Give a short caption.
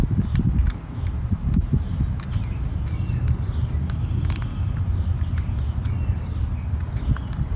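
A Manfrotto 410 geared tripod head being turned over in the hands while a hex key works its screws.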